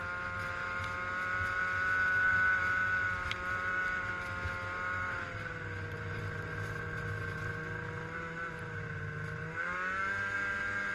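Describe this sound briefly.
Snowmobile engine running under way, heard from the rider's seat.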